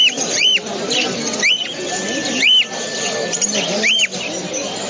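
Cockatiel repeating a short rising-and-falling chirp, about seven times at uneven intervals.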